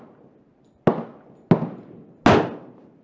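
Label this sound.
pistol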